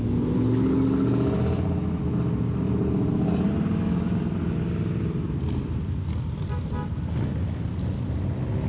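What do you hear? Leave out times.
Vehicle engines running and revving, their pitch rising and falling several times.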